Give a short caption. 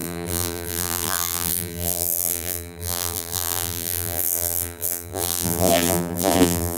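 Raw rice grains rattling into a dry metal kadai as they are tipped in.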